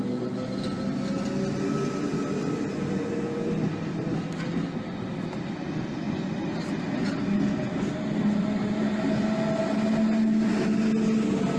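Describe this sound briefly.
HO scale model of a NSW double-deck V set electric train running along the track: a steady motor hum with a slowly gliding whine and a few sharp clicks of the wheels.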